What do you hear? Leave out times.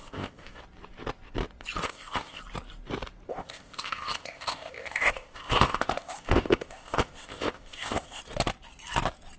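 Clear ice cubes bitten and chewed close to a clip-on microphone.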